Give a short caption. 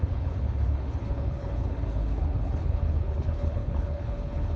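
Motor coach running at highway speed, heard from inside the passenger cabin: a steady low engine and road rumble, with a faint whine that slowly rises in pitch.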